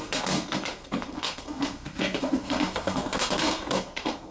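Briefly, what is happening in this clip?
A dog chewing and tearing at a plastic bottle: the plastic crackles and crinkles in a rapid, irregular clatter of clicks.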